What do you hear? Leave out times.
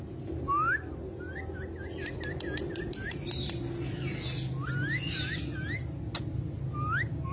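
Indian ringneck parakeets chirping and whistling: warbling chirps mixed with short, quick rising whistled notes and a few clicks, coming in bursts with brief gaps.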